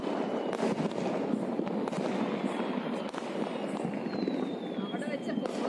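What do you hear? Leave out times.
Diwali fireworks and firecrackers going off in a dense, continuous crackle of rapid pops.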